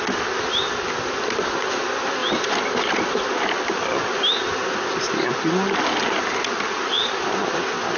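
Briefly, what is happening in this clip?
Honey bees buzzing in a steady hum over an open hive. Scattered sharp wooden clicks and knocks come through it as the hive frames are handled.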